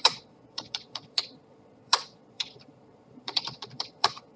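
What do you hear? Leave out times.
Computer keyboard typing: short, irregular runs of keystrokes separated by brief pauses.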